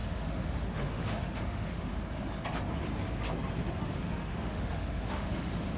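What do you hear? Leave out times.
2M62U two-section diesel locomotive's two-stroke diesel engines running as it moves with a rake of open wagons while shunting. Wheels clack over rail joints as it goes, and a faint steady whine runs under the engine noise.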